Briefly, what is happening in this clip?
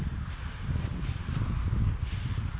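Wind buffeting the camera microphone as a low, steady rumble, with scattered brief clicks and knocks from handling and footsteps.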